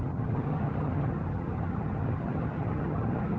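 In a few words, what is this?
car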